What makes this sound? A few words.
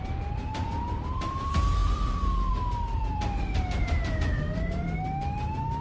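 police siren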